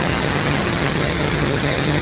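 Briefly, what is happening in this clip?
Ocean surf.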